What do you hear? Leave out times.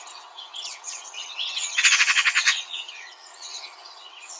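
Nature ambience: many birds chirping.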